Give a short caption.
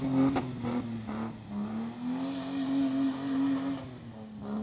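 Old Nissan Patrol's engine revved hard and held high as the SUV spins circles on wet pavement.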